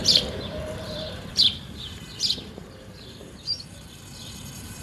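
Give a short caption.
Small birds chirping outdoors.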